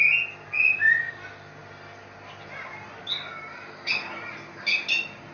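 A breeding pair of white-rumped shamas calling in an aviary: a few short clear whistled notes, scattered chirps, then a quick rattling run of clicks near the end. A faint steady low hum runs underneath.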